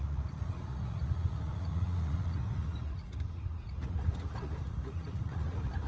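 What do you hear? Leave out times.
Navistar DT466E diesel engine of an IC CE300 school bus heard from the driver's seat, pulling away and accelerating.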